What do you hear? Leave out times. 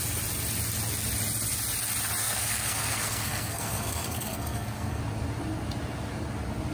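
Fish sizzling in a hot wok over a steady low hum.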